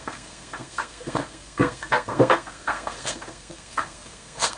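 Irregular clicks and light knocks of a plastic vacuum-cleaner housing being handled and set down, with a cluster of louder knocks about one and a half to two and a half seconds in. The motor is not running.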